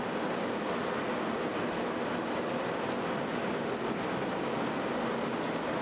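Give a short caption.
Carrier 5H-120 twelve-cylinder reciprocating refrigeration compressor and its electric drive motor running steadily: a loud, even machinery noise.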